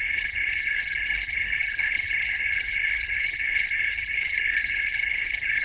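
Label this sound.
cricket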